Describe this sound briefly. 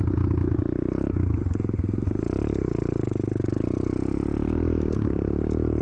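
Apollo RFZ 125 pit bike's single-cylinder engine running hard as it is ridden through snow. The revs rise and fall repeatedly with the throttle.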